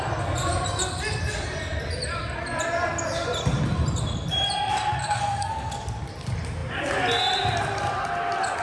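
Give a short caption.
Volleyball being played in a gymnasium: players' voices and calls carry through the hall, along with thuds of the ball being struck and bouncing on the wooden floor.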